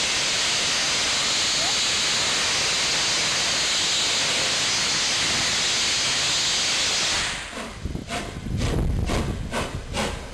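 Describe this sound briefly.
Three-cylinder steam locomotive, LNER Peppercorn A1 60163 Tornado, blowing steam from its open cylinder drain cocks in a loud steady hiss.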